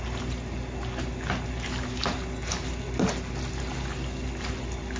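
Slotted spoon stirring shrimp pasta in a thick creamy pesto sauce in a pan, with a few sharp clicks of the spoon knocking the pan, over a steady low hum.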